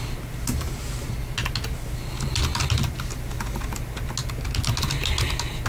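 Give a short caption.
Typing on a computer keyboard: irregular runs of key clicks with short pauses, over a steady low hum.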